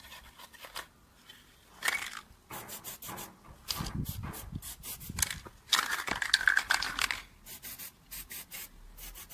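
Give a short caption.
Aerosol spray-paint can hissing onto a clay pot, with one longer spray burst late on, among rubbing, scraping and clicking handling noises from the can, hands and paper.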